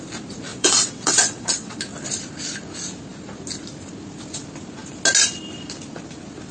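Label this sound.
spoon on plate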